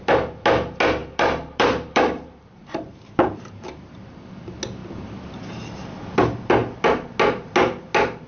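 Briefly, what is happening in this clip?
Steel chisel struck with a hammer, chopping into maple to clear out a mortise between drilled holes.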